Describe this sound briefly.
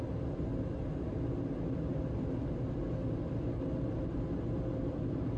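Tunnel car wash machinery running, a constant drone with a steady hum tone throughout.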